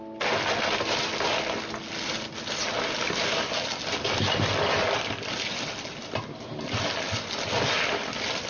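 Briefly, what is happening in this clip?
Salted napa cabbage, garlic chives and red-pepper seasoning paste being tossed and rubbed together by hand.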